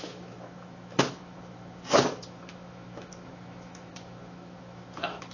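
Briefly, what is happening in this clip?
Large fixed-blade knife stabbing into a cardboard shipping box to open it.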